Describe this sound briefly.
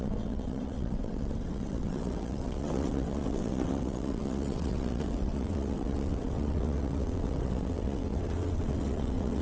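Briggs & Stratton LO206 single-cylinder four-stroke kart engine heard on board at racing speed, its revs rising and falling repeatedly as the kart runs through corners and straights.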